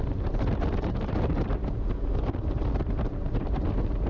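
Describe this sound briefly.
Fountain 35 Lightning powerboat's twin engines running steadily at about 70 mph, with heavy wind noise on the microphone.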